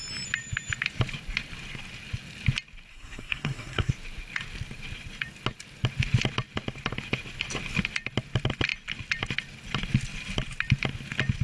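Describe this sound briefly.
Mountain bike ridden over rough ground.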